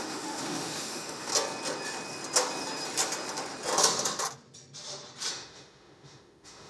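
Steel roll-up garage door being hauled open by its hand chain, the chain rattling and clanking irregularly. It stops about four seconds in, leaving only a few faint ticks.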